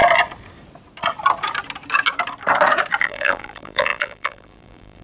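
Bamboo fence rails knocking and clattering against each other and the posts as they are pulled loose and let down. There is a short scraping burst at the start, then a rapid run of knocks and clicks for about three seconds, stopping abruptly.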